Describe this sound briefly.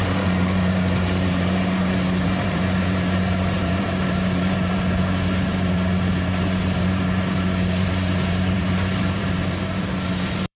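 Kubota DC-70 combine harvester running steadily as it cuts and threshes rice: an even engine drone with a low hum under a dense mechanical hiss.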